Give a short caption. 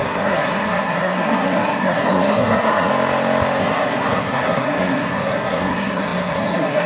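Power saw running steadily as it cuts through pieces of old wooden furniture.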